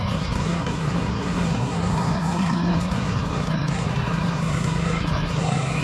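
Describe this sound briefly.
Small engine of an off-road garden tractor running steadily.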